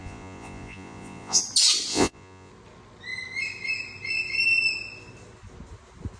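A short, loud rush of rustling noise about one and a half seconds in, then a cluster of short, high-pitched squeaks from a baby macaque, a few seconds later.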